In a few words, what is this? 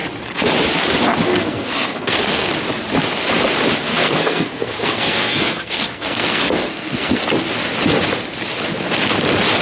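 plastic bag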